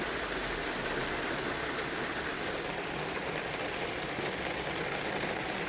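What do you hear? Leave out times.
Heavy rain drumming on a car's roof and windscreen, heard from inside the cabin.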